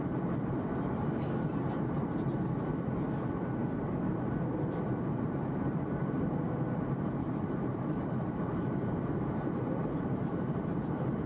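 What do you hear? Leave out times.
Steady roar of an airliner cabin in flight: engine and airflow noise heard from inside by the window, unchanging throughout, with a faint steady whine above it.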